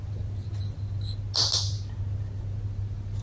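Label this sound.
plastic handling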